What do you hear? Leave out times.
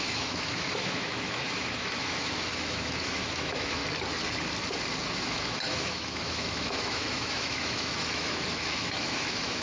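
Chicken pieces frying in their own fat in a non-stick pan, a steady sizzle, browning as they are stirred with a wooden spatula that scrapes and taps against the pan.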